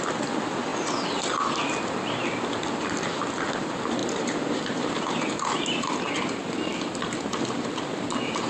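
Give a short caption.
Rat terrier eating dry kibble from a plastic bowl: irregular small crunches and clicks of chewing and of kibble knocking against the bowl.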